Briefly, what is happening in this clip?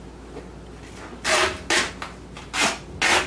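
Scuffling and knocking of two people struggling on a floor: a few sharp noises.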